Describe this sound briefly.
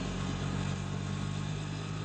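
Small three-wheeler engine sound, an auto-rickshaw's engine, running.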